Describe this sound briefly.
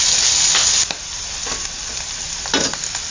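Battered pieces deep-frying in hot oil in a small pan, a steady loud sizzle.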